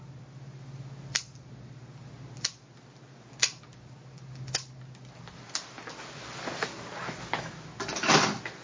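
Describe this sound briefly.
Plier-style dog nail clippers snapping through a Maltipoo's long toenails.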